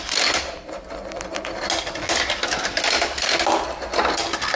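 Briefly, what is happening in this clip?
Marbles rolling down a GraviTrax marble-run tower of plastic track pieces and transparent plates, making many small clicks and clatters at an irregular rhythm.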